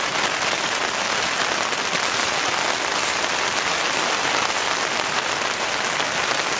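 Heavy rain falling on a tent, heard from inside as a steady, dense hiss.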